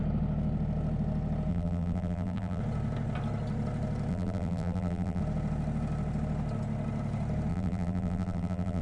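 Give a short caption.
A Yanmar mini-excavator's diesel engine running steadily, heard from the operator's seat while the arm and bucket are worked.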